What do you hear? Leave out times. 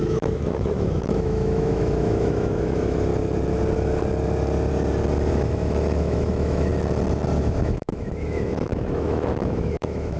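Motorcycle engine running at road speed under wind rush, heard from the bike itself.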